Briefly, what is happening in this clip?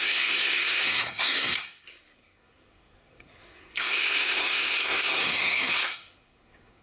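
Cordless drill boring stud holes through a snowmobile's rubber track.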